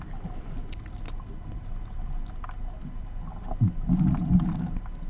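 Underwater sound picked up by a GoPro during snorkelling: a low, muffled rumble of moving water with scattered faint clicks, and a short low gurgle about four seconds in.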